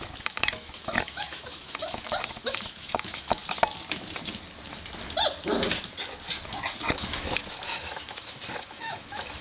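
Five-week-old Gordon Setter puppies play-fighting: short high yelps and whines, with claws and paws clicking on a tile floor.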